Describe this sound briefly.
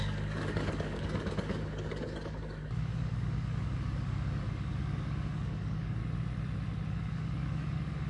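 Bulldozer's diesel engine running steadily and loudly.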